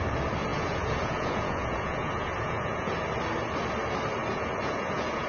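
Hand-held gas brazing torch burning steadily on a copper pipe joint: an even rushing noise of the flame with no breaks.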